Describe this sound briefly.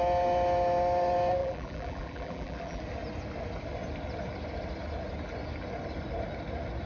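Horn of an RC model tugboat (Smit Nederland) sounded in two long blasts, each a steady chord of several pitches.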